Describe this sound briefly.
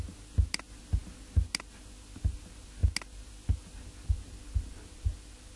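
Computer mouse clicking.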